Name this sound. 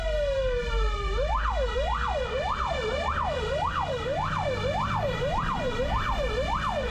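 siren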